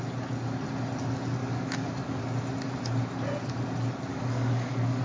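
A steady low hum, like a motor running, with a few faint light clicks about two and three seconds in.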